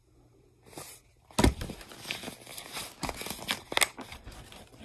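Irregular knocks and rustling close to the microphone, starting about a second in. The loudest knock comes about one and a half seconds in, and several sharper clicks follow near the end.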